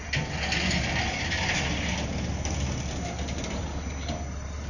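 Diesel engine of a passing steel cargo boat running, a steady low rumble with a dense mechanical rattle and clatter that sets in about a third of a second in.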